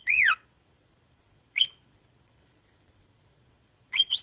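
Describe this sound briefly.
Bourke's parakeet chirping.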